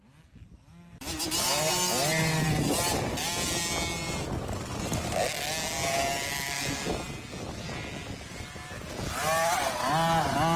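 Dirt bike engine revving hard, its pitch climbing and dropping again and again as the throttle is worked through the gears. It comes in suddenly after about a second and a half of near silence.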